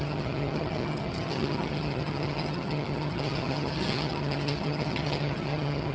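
Light, intermittent scraping of a plastic razor scraper working softened paint off a truck door, over a steady background rumble with a faint hum.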